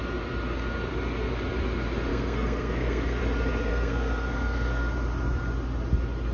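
Steady low rumble of outdoor city ambience, with a faint thin steady tone in the background and one soft knock about five and a half seconds in.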